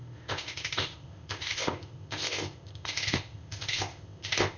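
A plastic ridged pastry roller rolled back and forth over a thin sheet of green mint dough on baking paper, pressing lines into it. Each pass gives a short rustling, clicking stroke, about two a second.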